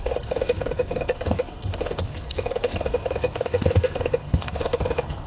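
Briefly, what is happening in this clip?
A Paint Horse filly trotting: regular hoofbeats, with a rapid rattling pulse that comes in short, evenly repeating bursts.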